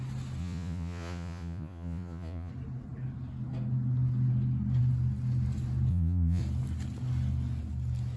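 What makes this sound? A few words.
motor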